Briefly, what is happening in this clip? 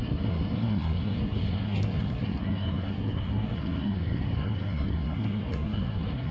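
Steady low rumble of a vehicle in motion.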